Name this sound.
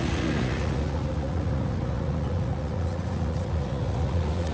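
car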